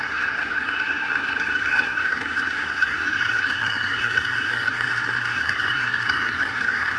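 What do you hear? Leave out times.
Motorcycle engine running while riding along, heard on the bike's own camera as a steady high-pitched whine with wind rush.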